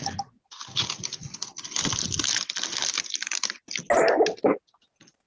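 Rapid, irregular clicking and clatter for about three seconds, heard through an online video call, then one short loud burst a little after three and a half seconds in.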